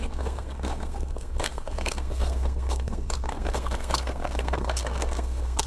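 Close-up eating sounds: crackling, crinkling and tearing as food is pulled apart in plastic-gloved hands, mixed with bites and chewing. Dense irregular clicks run over a steady low hum.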